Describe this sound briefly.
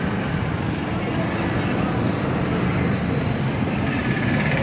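Street noise.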